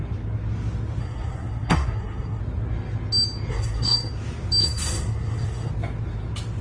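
Knife and banana handling: a sharp click about one and a half seconds in and a few faint ticks, over a steady low hum. Three short high beeps a little over half a second apart cut in midway and are the loudest sounds.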